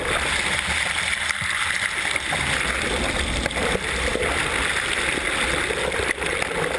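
Steady rush of water streaming past an underwater bow camera on a moving sailing yacht, heard through the camera housing, with a few sharp clicks about three and a half and six seconds in.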